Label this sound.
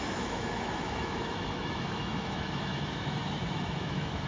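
train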